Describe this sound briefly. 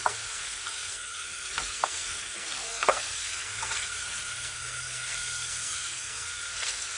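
Kitchen faucet running in a steady stream into a plastic basin of rice noodles as hands rinse and swish them.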